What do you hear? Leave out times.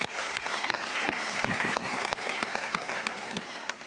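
Audience applauding.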